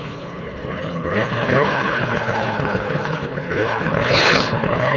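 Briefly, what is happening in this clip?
Snowmobile engine running low.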